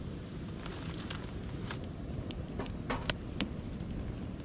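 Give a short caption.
Wood campfire of sticks and split timber crackling.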